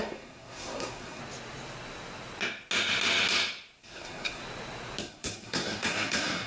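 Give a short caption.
Cordless drill-driver with a Torx bit spinning out the bolts of an automatic transmission's pump in short runs, and a hammer tapping on the aluminium pump assembly. The sound comes in several short clusters of sharp knocks and clicks.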